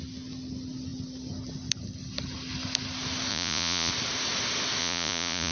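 Crystal singing bowl holding one steady tone, under a low rumble of wind on the microphone.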